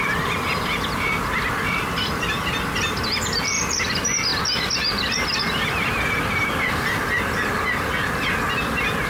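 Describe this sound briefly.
Dawn chorus of many songbirds singing at once over a reedbed, a dense mix of chirps and trills.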